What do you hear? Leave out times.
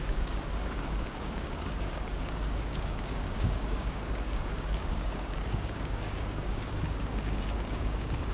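Heavy rain falling on a car's windshield and body, heard from inside the moving car: a steady hiss dotted with sharp drop hits, over a steady low rumble.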